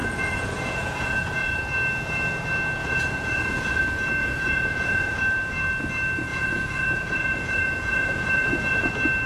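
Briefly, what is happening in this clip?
Railroad crossing warning bell ringing without a break as a steady high-pitched tone while the signals flash, over the low sound of cars driving across the crossing.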